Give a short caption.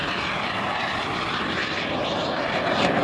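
Engine of a single aerobatic airplane flying a low display pass.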